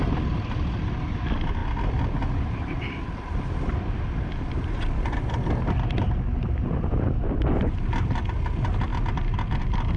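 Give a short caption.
Road traffic passing close by, cars and trucks with tyre and engine noise, heard over the steady rush of wind on a moving bicycle's camera microphone.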